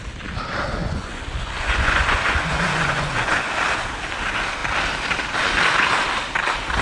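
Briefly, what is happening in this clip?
Skis scraping over groomed snow through a series of turns.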